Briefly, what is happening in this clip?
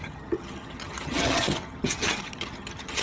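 Cardboard shoebox being opened and handled, with the tissue paper inside rustling as a sneaker is lifted out: a few light clicks and taps.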